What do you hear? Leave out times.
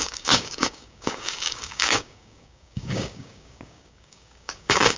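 Clear packing tape on a white cardboard mailer being slit with a utility knife and pulled loose: irregular bursts of tearing and crinkling.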